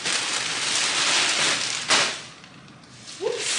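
Packaging rustling and crinkling as clothes are pulled out and unpacked, with one sharp, loud crackle about one and a half seconds in before it quietens briefly.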